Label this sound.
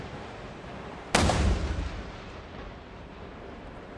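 fireworks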